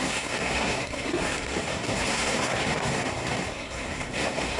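A person rummaging by hand at ground level: steady rustling with scattered crackles and light clicks, which cut off suddenly near the end.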